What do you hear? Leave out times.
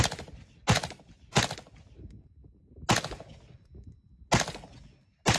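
Smith & Wesson AR-15 rifle fired in single semi-automatic shots.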